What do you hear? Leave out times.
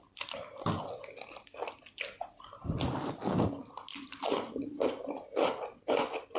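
A person chewing a mouthful of prawn rice eaten by hand, close to the microphone: an irregular run of short mouth clicks and smacks.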